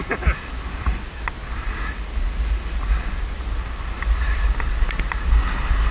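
Skis swishing and scraping through soft powder snow on a descent, over a steady low rumble of wind on the microphone, with a few sharp clicks, the loudest a little past the middle.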